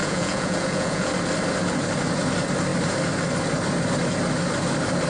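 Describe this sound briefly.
Hoover W3590 single-tub washing machine pumping out its wash water, the drain pump humming steadily as water runs out of the hose into a steel sink.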